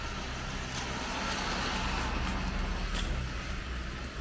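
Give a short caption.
Road traffic: a motor vehicle's engine and tyres passing.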